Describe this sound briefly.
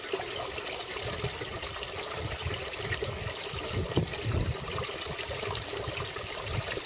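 Steady splashing and trickling of water falling into a koi pond from a spout and an inflow at the pond's edge.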